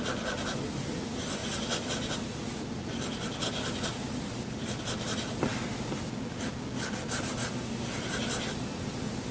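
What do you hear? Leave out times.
Pen scratching on paper as someone draws, in runs of quick short strokes.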